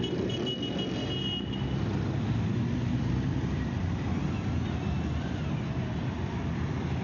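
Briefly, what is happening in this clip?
Several motorcycles riding past one after another, their engines running.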